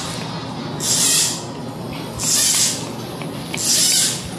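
A high hissing sound that swells and fades in a steady rhythm, about once every second and a half, three times.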